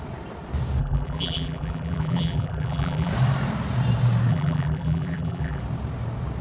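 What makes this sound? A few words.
background rumble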